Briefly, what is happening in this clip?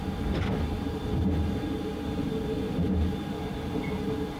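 Running noise heard inside a 24-series sleeper coach of the Hokutosei blue train at speed.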